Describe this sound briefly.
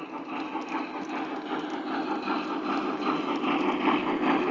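Lionel O-gauge toy train running on three-rail track, a steady mechanical rumble and rattle of motor and wheels.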